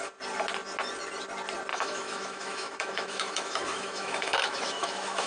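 Spoon scraping and tapping in a plastic bowl of dry powder as bath powder is scooped into a plastic jar: faint scattered clicks and scrapes, the loudest about four and a half seconds in.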